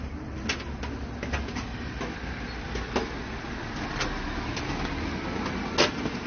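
City street ambience: a steady low rumble of road traffic, with scattered light clicks.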